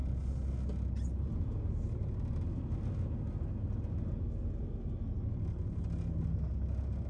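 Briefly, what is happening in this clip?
Semi-truck's diesel engine running, heard from inside the cab as a steady low rumble.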